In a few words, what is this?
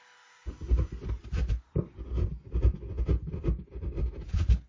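chisel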